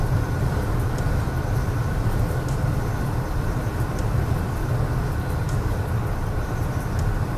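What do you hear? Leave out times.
Semi truck's diesel engine and tyres running steadily at highway speed, heard from inside the cab as an even low rumble with road noise.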